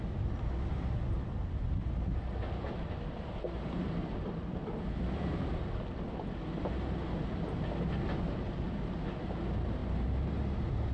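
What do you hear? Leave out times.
A 4x4 driving along a dirt trail: a steady, heavy low rumble of the vehicle in motion, with wind buffeting the microphone.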